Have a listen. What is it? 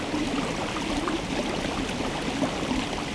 Soundscapes > Nature
Fountain in Ticino - 4 Mics
Recording of a Fountain in Ticino with the Tascam Portacapture x6 and two Audioline CM3 microphones. The four tracks were mixed together in Cubase and slightly edited (EQ).